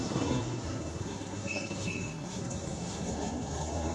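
A steady low rumble, like a running motor vehicle, with two short high beeps about halfway through.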